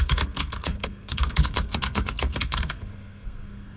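Typing on a computer keyboard: a quick run of keystrokes with a brief pause about a second in, stopping about three seconds in.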